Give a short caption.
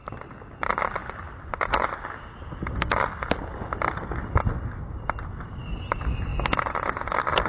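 Aerial fireworks going off: an irregular run of sharp bangs and reports over continuous crackling.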